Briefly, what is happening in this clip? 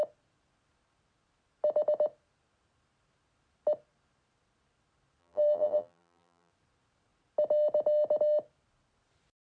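Morse code practice tones.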